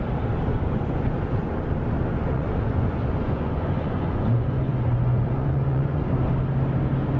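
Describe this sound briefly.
Steady road and engine noise inside a car cabin at highway speed, with a low hum that swells now and then.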